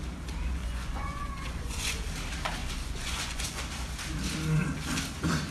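Bible pages being leafed through, with a few short paper rustles and a brief low hum about four and a half seconds in.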